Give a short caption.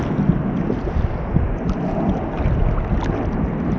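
Wind rumbling on the microphone over water slapping and lapping against a kayak hull on open sea, with a few light ticks.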